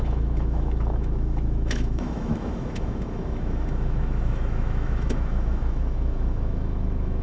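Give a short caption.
Car engine and road noise heard from inside the cabin while driving: a steady low hum.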